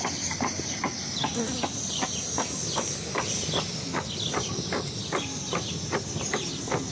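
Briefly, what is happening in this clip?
Crickets chirping steadily.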